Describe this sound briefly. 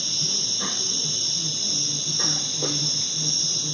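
Steady chorus of night-singing insects: a continuous high trill at two pitches that never breaks.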